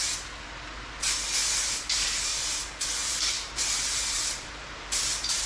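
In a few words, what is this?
spray can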